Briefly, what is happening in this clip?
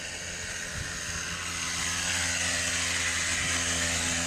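Bike Bug two-stroke bicycle motor running as the bike rides up and past.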